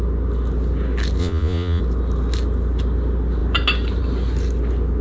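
Hands tearing cooked lobster meat into smaller pieces: a few faint soft clicks and squishes over a steady low background hum.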